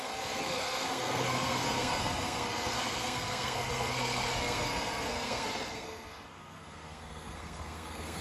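East Midlands Railway diesel multiple unit passing close by, its underfloor engine droning with steady low tones, then fading. About a second later a second diesel unit, a Northern train, approaches and grows louder towards the end.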